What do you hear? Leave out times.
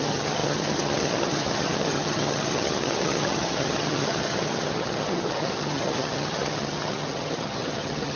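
River water rushing and churning white over rocks at the bank: a steady, unbroken rush.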